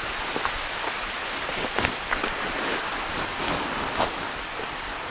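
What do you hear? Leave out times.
Footsteps through forest undergrowth.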